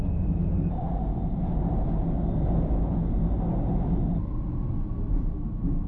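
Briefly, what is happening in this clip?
Shanghai Metro Line 11 train heard from inside the carriage, running on the elevated track.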